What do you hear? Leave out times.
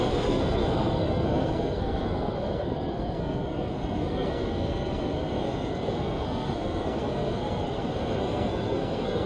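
Ocean surf surging and washing over sea rocks, with wind rumbling on the microphone.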